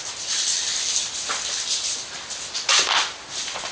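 Rustling and scuffing as a flat-screen TV is handled on a chest of drawers, with a few louder sharp scuffs about three seconds in and again near the end.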